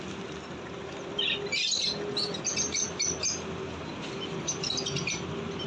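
Small birds chirping in two bouts of quick, short, high chirps, with a faint steady hum underneath.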